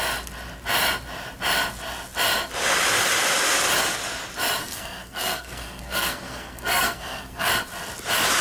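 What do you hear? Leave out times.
A man blowing up a large clear plastic bag by mouth.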